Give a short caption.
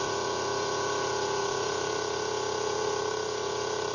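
A TWO STAR HT25L-15A 12-volt DC reciprocating-piston air compressor running steadily, pumping up the pressure in its 25-litre air tank.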